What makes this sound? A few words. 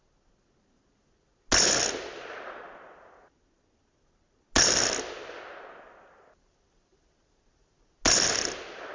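rifle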